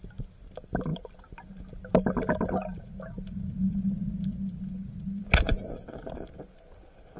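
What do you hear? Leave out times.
Muffled underwater sound through a camera housing: low steady rumble and water movement.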